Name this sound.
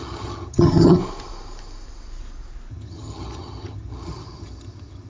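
breathing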